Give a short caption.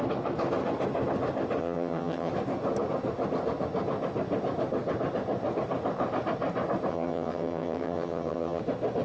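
QJ-class steam locomotives working hard at the head of a long freight train, their exhaust beats coming in a steady, rapid rhythm.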